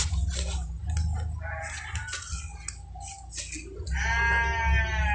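Livestock bleating: a faint short call about two seconds in, then a long, loud bleat about four seconds in, over a steady low hum.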